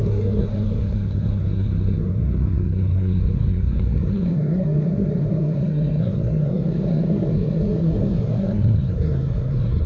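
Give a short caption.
2016 Yamaha MT-07's 689 cc parallel-twin engine through a Yoshimura exhaust, running under way.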